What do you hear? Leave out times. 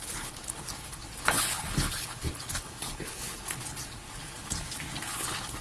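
Spatula stirring vegetables in a simmering sweet and sour sauce in a frying pan: soft, irregular clicks, scrapes and bubbling.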